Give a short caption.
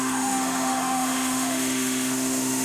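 Portable fire pump's engine running hard at high revs, a loud steady note.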